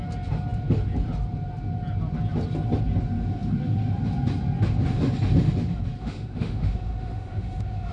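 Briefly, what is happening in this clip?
Old ICF-built Indian Railways passenger coach running, heard from inside: a steady rumble with irregular clicks of the wheels over rail joints and points, and a steady thin whine throughout.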